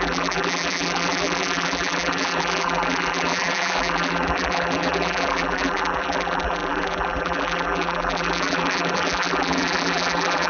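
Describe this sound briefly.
Sea surf washing onto a sand beach.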